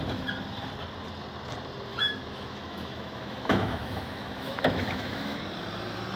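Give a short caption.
A garbage truck's engine running, with the clanks and knocks of its automated side-loader arm handling carts.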